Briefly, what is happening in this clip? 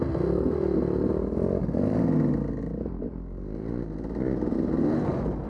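Dirt bike engine revving as the bike pulls away and rides along a dirt track.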